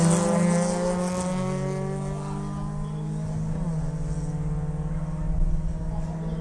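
Two Nissan Sentra B13 race cars at full throttle down a quarter-mile drag strip. Their engine notes slide down in pitch and fade as they pull away, over a steady low drone.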